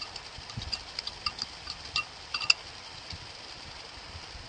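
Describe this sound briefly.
Light clinks and taps of egg-soaked bread slices being lifted from a bowl and stacked on a plate, over a faint steady hiss.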